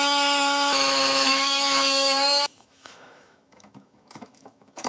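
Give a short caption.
Cordless oscillating multi-tool blade cutting into the plastic case of a LiFePO4 battery.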